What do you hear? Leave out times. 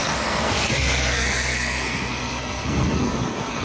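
Road vehicle noise.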